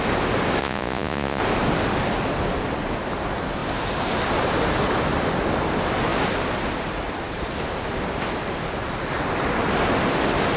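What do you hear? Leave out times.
Sea waves breaking on a sandy beach.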